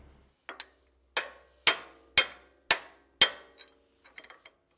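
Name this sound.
hammer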